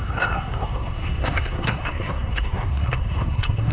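Irregular crisp crackles and clicks of a crispy rice pancake (bánh xèo) being torn apart by hand.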